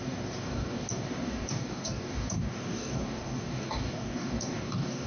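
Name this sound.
pliers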